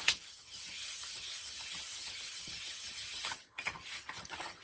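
A hand rubbing over a sheet of paper laid on a gel printing plate, a steady swishing rub that eases about three and a half seconds in, then lighter rustling. The paper is being pressed down to lift the leftover paint as a print.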